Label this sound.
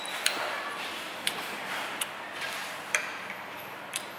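utensils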